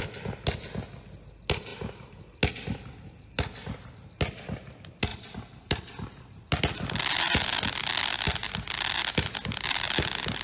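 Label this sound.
firework barrage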